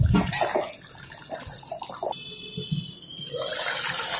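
Thick quail gravy bubbling in a frying pan: soft pops and ticks at first, a brief hush about two and a half seconds in, then a steady, louder hiss of fast bubbling.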